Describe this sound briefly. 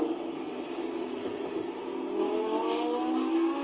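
Supercar engines accelerating hard in repeated runs. The engine pitch climbs and drops again and again with the gear changes, and a few sharp cracks come at some of the shifts. The sound comes from a video played on a screen and picked up again by a phone.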